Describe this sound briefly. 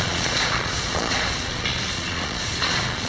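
Papers and folders being handled at meeting tables: scattered light rustles, taps and small knocks over low room noise.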